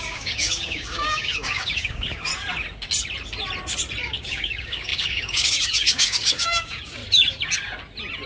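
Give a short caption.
A flock of budgerigars and other small aviary birds chirping and chattering continuously, many short high calls overlapping.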